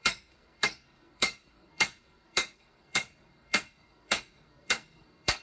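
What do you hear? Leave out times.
Hand hammer striking a red-hot leaf-spring steel knife blank on an anvil to forge in the bevel.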